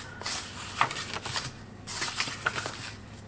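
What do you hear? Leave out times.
Sketchbook pages being turned and smoothed by hand: irregular paper rustles with small crisp clicks and taps.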